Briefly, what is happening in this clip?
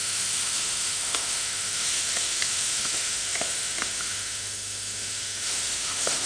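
Sliced potato, leek, onion and garlic sizzling steadily in olive oil in a stainless steel saucepan, stirred with a wooden spatula that gives scattered light knocks and scrapes against the pan.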